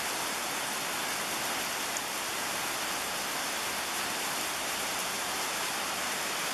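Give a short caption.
Heavy rain pouring down steadily: a dense, even hiss with no let-up.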